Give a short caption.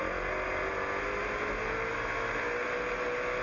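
Dirt-oval race car's engine at racing speed, heard from inside the car.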